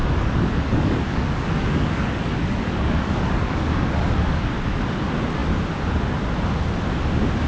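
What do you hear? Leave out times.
Wind buffeting the microphone over the steady wash of surf on a sandy beach.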